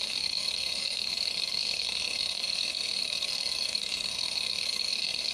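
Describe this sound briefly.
Seagate ST9144A 2.5-inch hard drive (1992) seeking continuously under a benchmark: a dense buzzing head-actuator chatter over a steady whine, from a drive in healthy condition.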